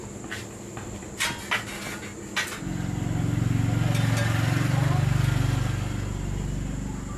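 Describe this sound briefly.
Metal hardware being handled on store shelves.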